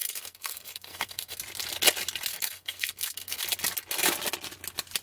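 A foil trading-card pack (1994 Classic Images football) being torn open and crinkled by hand: a run of sharp crackles and rips, the loudest about two seconds in.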